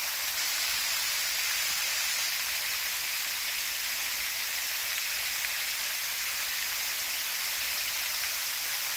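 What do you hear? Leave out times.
A faint, steady hiss with little bass and no change in level.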